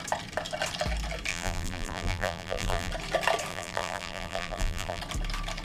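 Liquor and pineapple juice sloshing inside a metal cocktail shaker being shaken by hand, with no ice in it, and small knocks of the shaker against the hands throughout.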